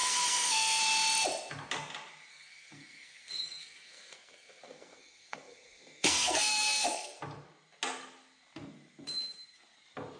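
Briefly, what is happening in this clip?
Pneumatic air ratchet spinning cylinder head bolts out of a lawn tractor engine.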